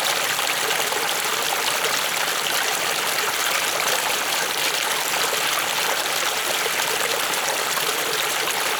Soundscapes > Nature
Stream - Flowing, bubbling
A small stream bubbling down the mountain. Recorded with a Zoom H2n in 4 channel surround mode
babbling, brook, bubbling, creek, flow, flowing, gurgle, gurgling, liquid, relaxing, river, splash, stream, trickle, water